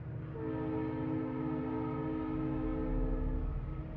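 Train horn sounding one long blast of about three seconds, then a second, shorter blast starting near the end, over a low rumble.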